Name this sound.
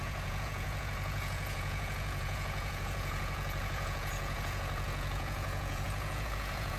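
diesel engine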